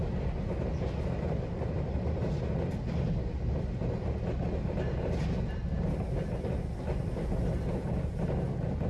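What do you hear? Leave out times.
Steady rumble of a GO Transit bi-level passenger coach rolling along the track, heard from inside the coach, with a few faint clicks of the wheels over the rails.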